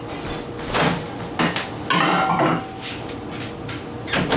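Kitchen clatter from cookware being handled at a stove: a handful of separate clanks and knocks, one with a brief metallic ring a little past the middle and the loudest knock near the end.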